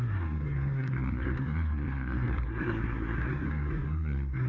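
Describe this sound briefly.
Snowmobile engine running close to the microphone, its pitch rising and falling again and again as the throttle is opened and eased off while riding.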